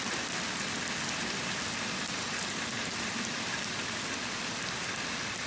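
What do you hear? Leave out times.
Torrential downpour: a dense, steady hiss of heavy rain hitting the ground, with many fine drop ticks.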